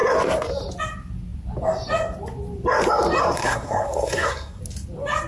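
A dog barking repeatedly, a short bark about once a second.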